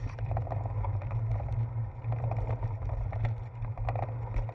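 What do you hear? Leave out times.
Riding noise from a bicycle on wet pavement: wind rushing over a handlebar-mounted GoPro's microphone, with tyre and road rumble and frequent knocks from bumps.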